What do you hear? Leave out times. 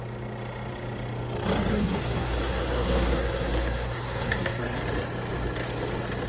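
Dedicated hollow-chisel mortiser running with a steady motor hum as its half-inch chisel and auger bore into a cypress chair leg.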